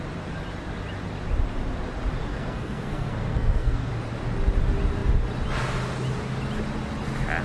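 Steady low rumble of road and engine noise inside a moving car, with a brief rustle about five and a half seconds in.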